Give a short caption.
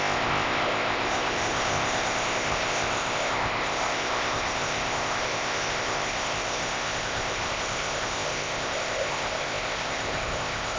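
Steady rush of water splashing down in a large stone public fountain, the Fontaine Saint-Sulpice, with a constant level throughout.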